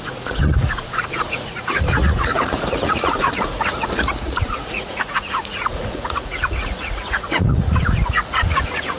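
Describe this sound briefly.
A flock of young chickens clucking, many short calls overlapping.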